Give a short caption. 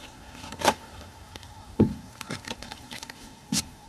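Plastic blister packaging and its cardboard backing being handled and pulled apart to free a folding saw: scattered sharp crinkles and clicks.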